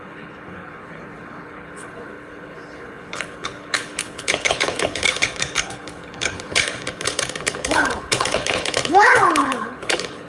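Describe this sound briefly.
Hands patting and slapping floured pizza dough flat on a metal pizza pan.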